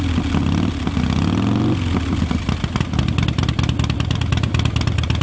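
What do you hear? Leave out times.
Loud Harley-Davidson 96-cubic-inch (1600 cc) V-twin, just fired up and running with a deep, pulsing beat.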